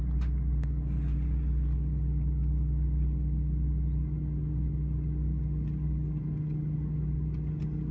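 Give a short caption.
Airbus A320 cabin noise while taxiing: a steady engine hum over a low rumble.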